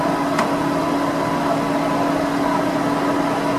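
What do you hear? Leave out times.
Steady hiss with a low hum, and two faint sharp clicks as the tweezers and soldering iron touch the parts on the circuit board while surface-mount components are soldered by hand.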